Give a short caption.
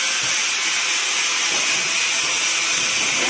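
Steady hiss of workshop background noise with faint voices here and there.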